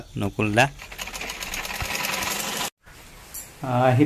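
Vintage black sewing machine running, stitching with a rapid, even ticking for about two seconds before cutting off suddenly.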